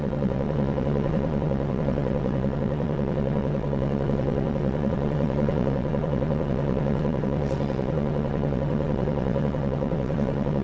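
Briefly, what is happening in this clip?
Isuzu 2PG-LV290N3 city bus running steadily, a low, even hum with no change in pitch, with a few faint clicks.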